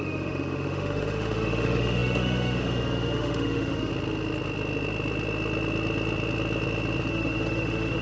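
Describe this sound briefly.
Backhoe loader engine running steadily at a low speed.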